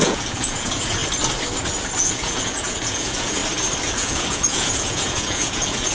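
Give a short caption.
Wind buffeting the microphone, over the rumbling of a row of metal prayer wheels turning on their spindles as a hand spins them one after another.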